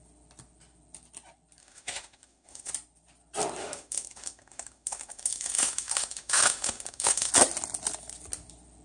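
Foil trading-card booster pack wrapper crinkling and tearing as a pack is opened. It starts with a few light rustles, gets louder about three seconds in, and the crinkling is densest in the second half.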